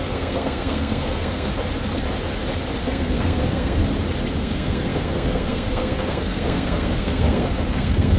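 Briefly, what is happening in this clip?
Thunderstorm: steady rain falling with low rolling thunder underneath.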